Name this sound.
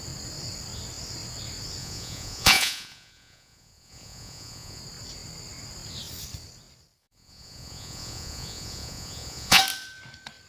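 rifle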